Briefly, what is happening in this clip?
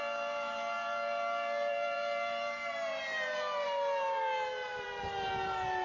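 Outdoor tornado warning siren wailing, sounding a tornado warning.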